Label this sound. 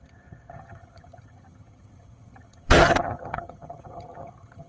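speargun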